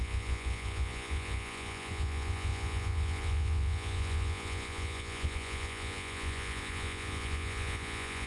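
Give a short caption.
Racing kart's engine running hard at racing speed, its pitch rising and falling as the kart brakes and accelerates through corners. A heavy low rumble, typical of wind buffeting the onboard microphone, comes and goes over it.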